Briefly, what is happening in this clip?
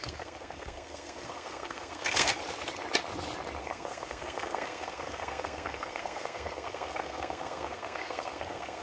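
Thekua dough cakes deep-frying in hot refined oil in a wok, a steady bubbling sizzle that swells for a while mid-way, with a few sharp knocks.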